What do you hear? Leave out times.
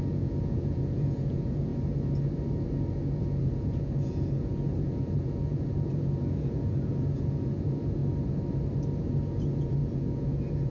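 Steady airliner cabin noise in flight: the constant low rumble of the jet engines and airflow heard inside the cabin, with a faint steady hum over it.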